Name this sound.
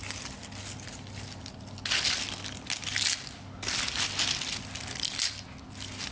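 walnut shells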